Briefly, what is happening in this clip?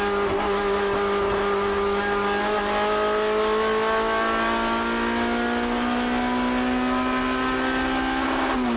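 Race car engine, likely the Honda Civic EG6's B18C four-cylinder, running hard.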